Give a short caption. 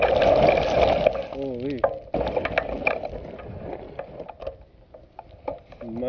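Mountain bike riding down a loose, rocky trail, heard from a camera mounted on the bike: steady crunch of tyres over rock, rattling of the bike and rushing wind noise.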